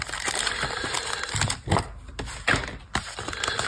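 Plastic blister packaging and foil trading-card pack wrappers crinkling and crackling as they are handled, with a couple of sharper snaps about two seconds in and again a little before three seconds.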